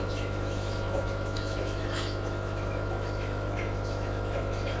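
Aquarium sponge filter bubbling, with the steady low hum of its air pump and a few faint light ticks and splashes at the water surface.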